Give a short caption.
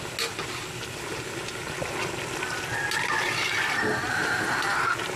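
A metal ladle stirring meat in a large aluminium cooking pot, scraping and knocking against the pot's side, over a steady hiss of cooking from the pot.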